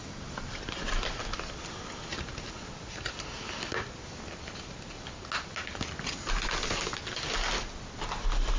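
Hands handling plastic fishing-tackle packaging: light rustling and crinkling, two sharp clicks about three and a half and five seconds in, then denser crinkling near the end.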